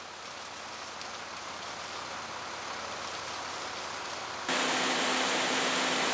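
A steady rushing noise, then an abrupt jump about four seconds in to the loud hiss of a fire hose nozzle spraying a water stream, over a steady engine hum.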